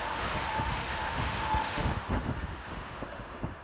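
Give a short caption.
Amtrak electric passenger train passing at speed right beside a station platform.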